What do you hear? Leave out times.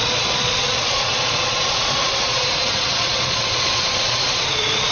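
Parrot AR.Drone quadcopter hovering: a steady whine from its four electric rotors, its pitch wavering up and down as it manoeuvres.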